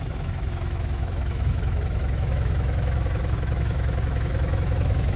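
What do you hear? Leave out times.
Old army-green jeep's 3.2-litre engine idling with a steady low rumble.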